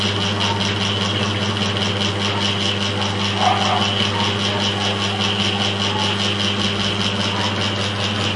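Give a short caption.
Niga FC05-60 600 mm mini ceiling fan running with a steady, even hum.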